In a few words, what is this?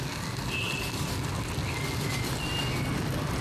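ambience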